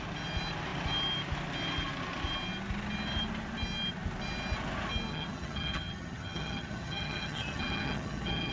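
Light dump truck reversing: its reverse alarm sounds short, even beeps, about two a second, over the truck's engine running at low speed.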